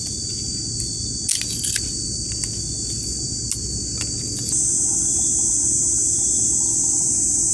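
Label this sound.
insects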